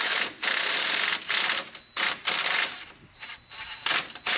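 Impact wrench hammering in several short bursts, then a longer steady run near the end, spinning the nut off the lower pinch bolt of a Polaris Ranger's front strut housing.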